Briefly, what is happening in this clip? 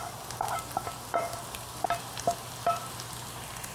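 Julienned carrots stir-frying in oil in a wok, a wooden spatula knocking and scraping against the pan in irregular taps.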